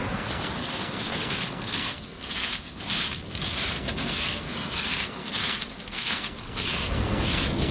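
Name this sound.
footsteps on pebbles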